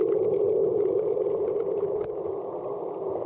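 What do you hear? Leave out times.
Muffled, steady rushing of stream water, heard with the camera at or under the water surface, with scattered small ticks and knocks.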